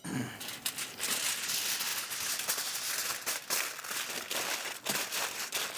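Aluminum foil crinkling and crackling as it is folded over and crimped shut by hand, a dense run of small crackles throughout.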